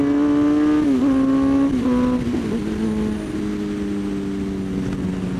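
2007 Suzuki GSX-R 750 K7's inline-four engine running under way. Its pitch climbs slowly, dips briefly twice about a half and one and a half seconds in, then holds lower and steady, with wind rushing over the microphone.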